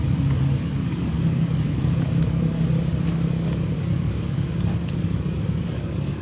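A motor vehicle engine running with a steady low hum.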